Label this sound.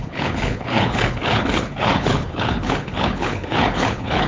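vegetable chopper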